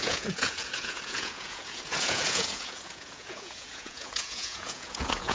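Sugarcane leaves and undergrowth rustling and swishing as they brush past, with scattered sharp snaps and crackles of stems. The swishing is loudest at the start and again about two seconds in.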